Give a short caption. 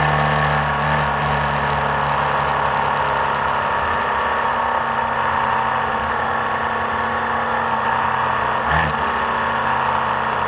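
Motorcycle engine running steadily as the bike descends a twisting mountain road, with wind noise on the camera microphone.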